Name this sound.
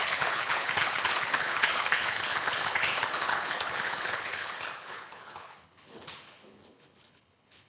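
applause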